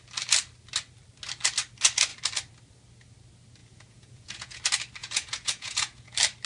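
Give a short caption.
Plastic 3x3x3 Rubik's cube turned at speed.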